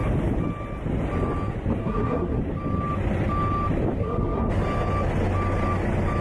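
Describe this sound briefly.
A heavy diesel engine running, with knocks and clanks and a brief rev.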